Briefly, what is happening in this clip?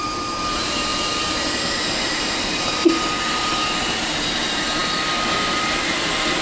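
An iRobot Roomba 560 robot vacuum starts a cleaning run.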